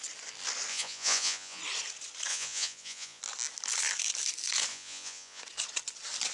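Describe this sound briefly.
Pokémon trading-card packaging, cardboard backing and foil booster wrapper, being torn open and crinkled by hand: a steady run of crackling with several sharp, louder rips.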